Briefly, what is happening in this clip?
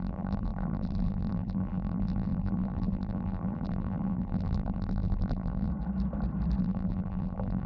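Steady low rumble of wind and road noise on the microphone of a camera mounted on a bicycle riding along a paved road, swelling briefly a few times.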